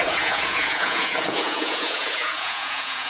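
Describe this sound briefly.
Hypertherm plasma cutter on a CNC table cutting steel plate.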